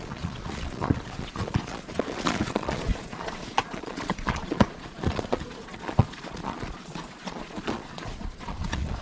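Hooves of several saddle horses walking on a dry, stony dirt trail: irregular sharp clops, overlapping and uneven.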